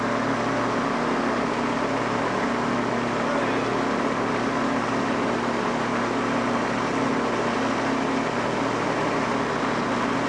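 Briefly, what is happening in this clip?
Konig SD-570 four-cylinder two-stroke engine and propeller of an ultralight running steadily during takeoff and climb-out.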